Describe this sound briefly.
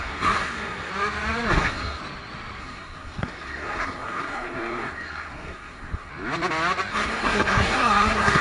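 Motocross bike engine heard from on board, revving hard and dropping back again and again as the rider accelerates and shifts through the gears.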